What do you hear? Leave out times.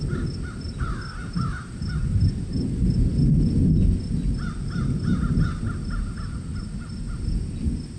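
Crows cawing in repeated bouts, over a fast, steady high insect chirping.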